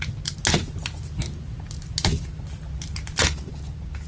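Foil wrapper of a Pokémon booster pack being torn open by hand: scattered sharp crinkles and rips, the loudest a little before the end.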